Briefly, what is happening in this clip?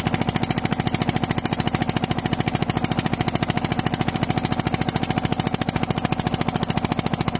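Petter diesel engine of a tube well running steadily, with a rapid, even knocking.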